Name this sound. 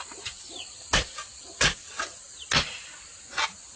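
knocking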